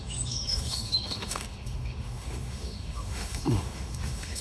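Small birds chirping over steady low outdoor background noise, with a few brief rustles or clicks and one short downward-sliding sound a little past three and a half seconds in.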